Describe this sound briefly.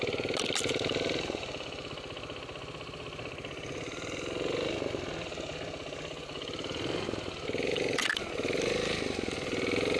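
Trials motorcycle engine running at low revs and blipped up and down in short surges.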